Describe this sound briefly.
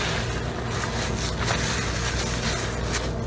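A soap bar being rubbed and squeezed into thick lather in soapy water, with wet squelching and a few sharp crackles, over a steady low hum.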